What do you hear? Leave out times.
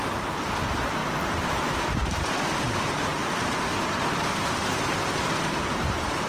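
Heavy rain falling steadily onto a brick-paved patio and lawn.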